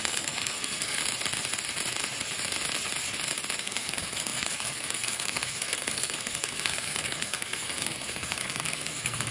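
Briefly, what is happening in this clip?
Stick welding arc crackling steadily as a coated electrode lays a bead on a steel bar.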